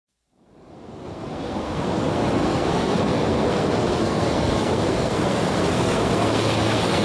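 Ambient background soundtrack. A steady rushing noise like surf or wind fades in about half a second in, and a low steady hum joins it a few seconds later.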